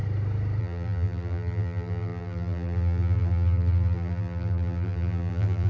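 Side-by-side utility vehicle running as it drives, a steady low engine drone that dips slightly about three and a half seconds in.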